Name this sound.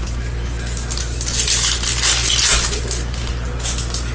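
card pack wrapper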